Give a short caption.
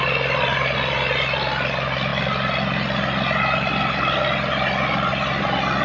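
Diesel engines of Massey Ferguson 260 and 240 tractors working hard under load as they pull a heavily loaded trolley in tandem.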